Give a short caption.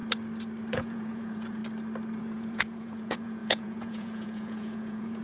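Food containers and their lids being handled: scattered sharp clicks and clacks as lids are pressed on and containers are set down, with a spoon working through sauce. A steady low appliance hum runs underneath.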